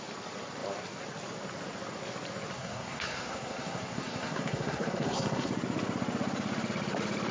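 A small engine running faintly in the background with a fast, even putter that grows louder about four seconds in, with two sharp clicks.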